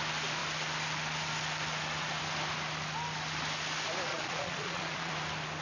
Sandbanks Beach, Dorset - Local lads & screaming Mum
Recorded on a Fostex FR-2LE Field Memory Recorder using a Audio Technica AT815ST and Rycote Softie.
UK, 30 March